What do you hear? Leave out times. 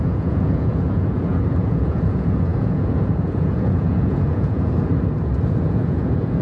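Steady low rumble inside the cabin of an Airbus A380 rolling on the ground just after landing, with its wing spoilers still raised.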